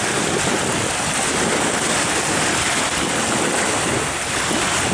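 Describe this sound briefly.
Choppy river waves washing steadily, with wind gusting across the microphone in slow swells.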